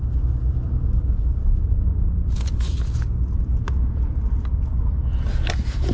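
Steady low rumble of a car heard from inside the cabin, with a short rustle about two and a half seconds in and a few light clicks after it.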